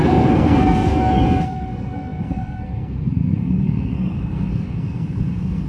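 Electric commuter train passing over a level crossing: a loud rumble of wheels on rails that stops suddenly about one and a half seconds in, with a steady high tone holding a little longer. After it, motorcycle engines idling in waiting traffic.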